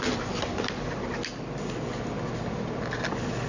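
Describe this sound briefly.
About eight sharp clicks and taps at irregular intervals.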